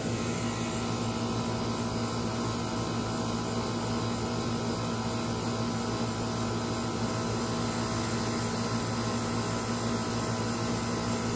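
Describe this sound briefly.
Steady mechanical hum: a constant low drone with a higher hiss over it, unchanging throughout.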